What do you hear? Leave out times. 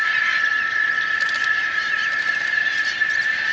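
Parrots squawking at intervals over a steady high-pitched whine.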